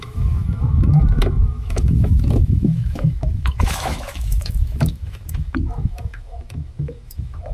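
Low, rough rumble of water and wind against a bass boat, with scattered knocks and clicks from a spinning rod and reel being worked, and a brief hiss about three and a half seconds in.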